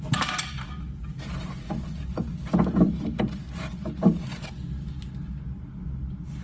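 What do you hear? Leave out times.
Irregular knocks, taps and scrapes of hand-tool work on rusted steel pins and the tailgate latch linkage of a dump body, some in quick runs, over a steady low hum.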